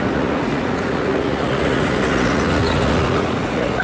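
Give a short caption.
Street traffic at a city intersection: cars driving past.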